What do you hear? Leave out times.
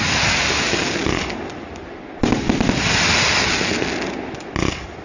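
A 30 mm-calibre consumer firework compound cake firing in volleys.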